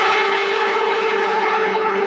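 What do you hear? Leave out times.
Racing motorcycles passing at high revs, one after another, their engine notes rising as they come close and sliding down as they pull away.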